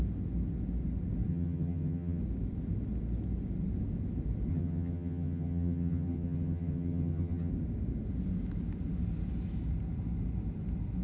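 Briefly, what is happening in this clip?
Steady cabin noise of a Boeing airliner on approach, heard from a window seat over the wing: jet engines and airflow make a deep rumble with a constant hum.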